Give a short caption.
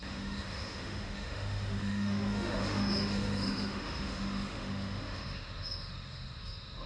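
Outdoor ambience: a steady high insect trill with scattered bird chirps.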